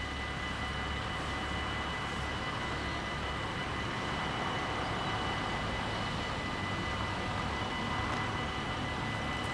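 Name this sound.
level crossing bell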